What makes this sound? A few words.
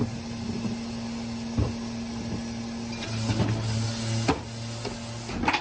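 garbage truck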